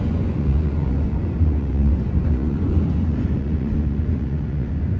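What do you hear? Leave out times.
Electric locomotive 8649 and its train of wagons rolling past at low speed, a steady rumble of wheels on rail.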